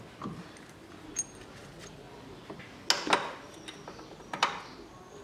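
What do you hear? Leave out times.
Hand ratchet clicking and metal tools clinking in irregular bursts while bolts are run in on an engine mount bracket.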